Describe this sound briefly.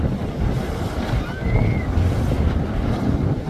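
Wind buffeting the microphone over surf and the running of an Intrepid center-console boat's outboard motors as it crosses choppy inlet water, its hull throwing spray. The wind rumble is the loudest part and masks any clear engine note.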